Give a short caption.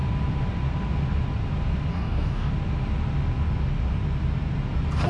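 Steady low rumble of airflow and engines in an Airbus A320 cockpit on approach.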